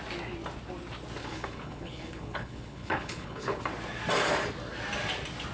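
Clay being worked by hand on a potter's wheel: scattered soft knocks and scrapes over a steady low hum, with a short, loud rushing noise about four seconds in.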